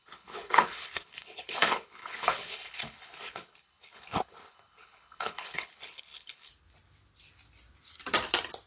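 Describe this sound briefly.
Handling of a cardboard toy box and its contents: irregular taps, clicks and rustles as the box is opened, picture cards are handled and flat tangram pieces are set down and slid across a tabletop.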